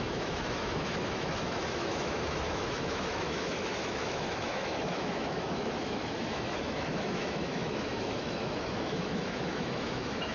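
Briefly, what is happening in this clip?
Freight train tank cars rolling past at close range, their wheels clattering steadily over the rails.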